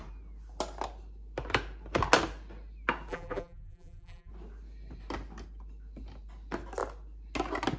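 A string of irregular light clicks and knocks, objects being handled and set down, over a steady low hum.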